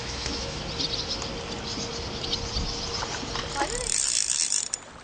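Quantum Hellcat spinning reel cranked steadily with a mechanical whir as a hooked bullhead is reeled in. About three and a half seconds in, the fish splashes at the surface, and the sound stops suddenly about a second later.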